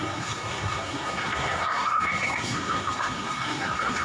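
A chicken clucking, in a quick run of short calls from about one and a half seconds in to about three seconds.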